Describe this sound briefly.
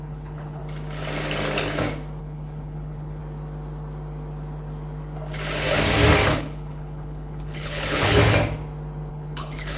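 Electric single-needle sewing machine stitching the facing onto a blouse's neckline in several short runs.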